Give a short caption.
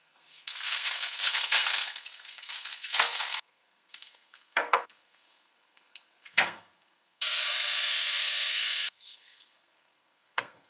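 Kitchen tap running water in several spells.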